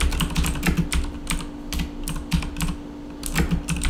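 Computer keyboard typing: a quick, irregular run of keystrokes, with a brief pause a little before the end and then more keys.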